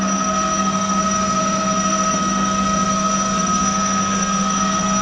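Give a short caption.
Steady drone and high whine of a news helicopter's turbine and rotors, heard from on board, unchanging throughout.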